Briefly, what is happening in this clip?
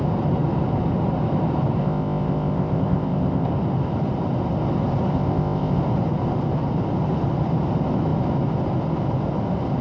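Steady cabin noise of a Boeing 747-400ER in cruise, heard inside the cabin: an even rumble of airflow and its General Electric turbofan engines, unchanging throughout.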